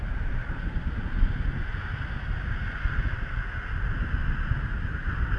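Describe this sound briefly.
Wind in a snowstorm buffeting an outdoor microphone: uneven low buffets under a steady rushing hiss.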